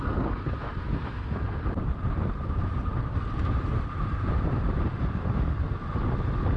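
Yamaha XTZ 250's single-cylinder engine running at a steady cruise, about 40 km/h, mixed with wind rushing over the action-camera microphone.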